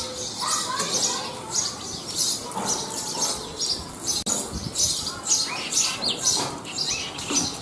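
A flock of house sparrows chirping continuously, many short high chirps overlapping in quick succession.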